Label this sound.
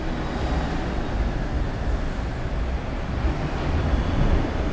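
background noise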